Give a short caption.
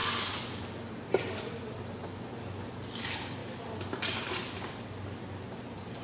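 Crushed ice being scooped from an ice bucket and dropped into a stainless-steel cocktail shaker tin: irregular clinks, rattles and scrapes of ice against metal and plastic, over a steady low hum.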